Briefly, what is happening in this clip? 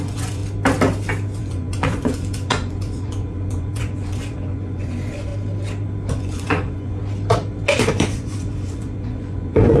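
Metal spoon clinking and scraping against a stainless steel pan and a bowl.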